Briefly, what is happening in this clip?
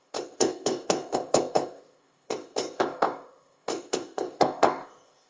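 Runs of quick, light hammer taps on the crankcase inspection window plate of a 1937 Scott two-stroke motorcycle engine: about seven bursts of several rapid taps each, with short pauses between. The taps are meant to break the plate's stuck seal, which the mechanic suspects has been glued.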